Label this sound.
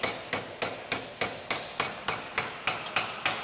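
hammer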